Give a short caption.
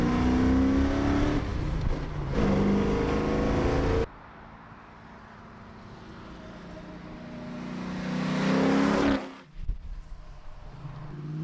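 A 1968 Camaro with a Chevrolet Goodwrench crate engine, Edelbrock upgrades and a new exhaust, accelerating hard. From inside the cabin the engine climbs in repeated rising sweeps through the gear changes of its 5-speed manual.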